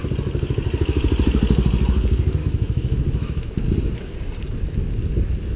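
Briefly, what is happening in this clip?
Heavy wind and riding rumble on a mountain bike's camera while pedalling along a concrete lane.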